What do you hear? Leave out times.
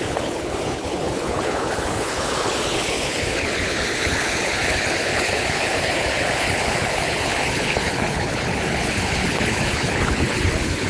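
Water of the River Tees rushing steadily over a waterfall, with wind buffeting the microphone.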